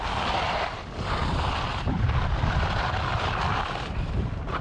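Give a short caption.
Wind buffeting the skier's camera microphone with a steady low rumble.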